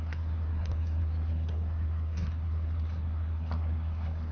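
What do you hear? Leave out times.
Outdoor city ambience: a steady low rumble of distant traffic, with scattered faint clicks and ticks over it.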